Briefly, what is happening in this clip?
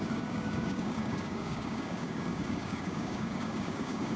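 Engine of an amphibious reed-clearing craft running steadily as it works through the reeds.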